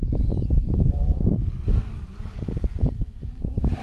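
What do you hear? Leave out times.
Quadcopter's brushless motors and propellers whining, rising and falling in pitch as the throttle changes in flight, over heavy wind buffeting on the microphone.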